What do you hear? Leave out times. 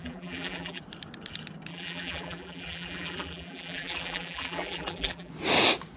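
Spinning reel being cranked as a small fish is reeled in.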